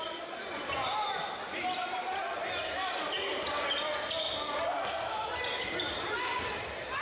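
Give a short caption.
Spectators talking and calling out in a gymnasium during a live basketball game, over a basketball bouncing on the hardwood floor.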